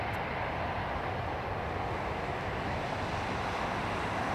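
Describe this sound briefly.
Airbus A320's IAE V2500 turbofan engines at takeoff thrust as the airliner rolls, lifts off and climbs away.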